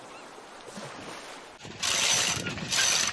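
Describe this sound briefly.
A sailboat's mizzen halyard hauled by hand in repeated pulls.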